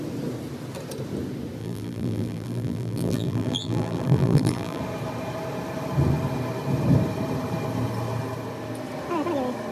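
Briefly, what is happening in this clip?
Metal lathe running with a large four-jaw chuck spinning a truck axle shaft, set against a wire pointer to check how true it runs: a steady machine hum of several tones.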